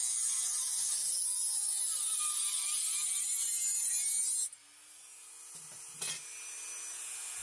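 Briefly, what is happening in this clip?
Dremel rotary tool with a cutting wheel slicing through a Marx toy train car's sheet-metal frame, a loud grinding hiss over the motor's whine, which sags and wavers in pitch under load.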